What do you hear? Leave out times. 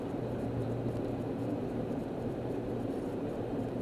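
Steady drone of a car cruising on the freeway, heard from inside the cabin: even road and engine noise with a low hum underneath.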